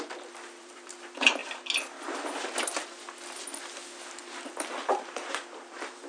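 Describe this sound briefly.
Someone gathering up a coat and shoulder bag at a desk.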